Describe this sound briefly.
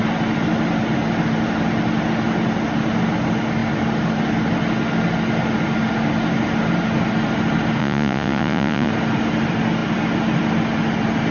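Diesel engine of a truck-mounted Hiab knuckle-boom crane running steadily at one constant speed to drive the crane's hydraulics.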